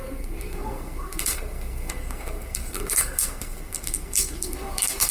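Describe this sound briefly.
The wrapping of a LOL Surprise ball crinkling and crackling as it is peeled open by hand.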